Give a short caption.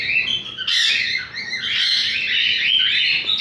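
Cockatiels in an aviary chirping and squawking, many short calls overlapping without a break.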